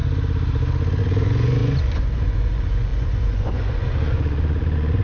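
Honda CB750 Hornet's parallel-twin engine pulling away from walking pace and accelerating, its pitch rising, dropping at a gear change about one and a half seconds in, then rising again, with wind rush over the microphone.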